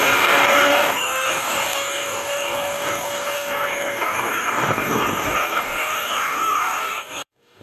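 Angle grinder with a thin cutting disc cutting through a brass rod: a steady motor whine under a loud hissing grind. It cuts off suddenly near the end.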